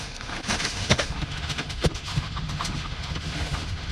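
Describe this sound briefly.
Footsteps crunching along a forest trail, an uneven run of steps with a few sharper clicks and knocks.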